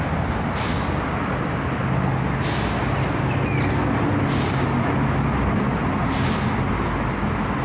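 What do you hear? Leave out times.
Steady machinery hum in a tire-shop bay.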